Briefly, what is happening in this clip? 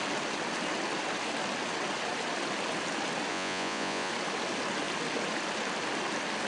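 Water from a broken water main welling up through the street's asphalt and running along the road.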